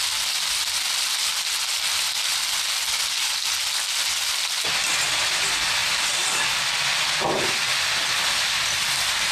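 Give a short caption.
Sliced onions frying faintly in oil in a wok, with a few light clicks.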